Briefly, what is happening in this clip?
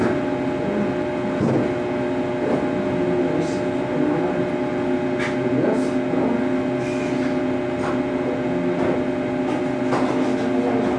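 Steady electrical hum, with a few faint knocks and clatters.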